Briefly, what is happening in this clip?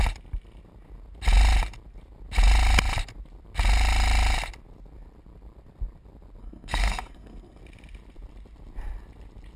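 KWA M4 airsoft rifle firing short, rapid full-auto bursts, about eleven in all.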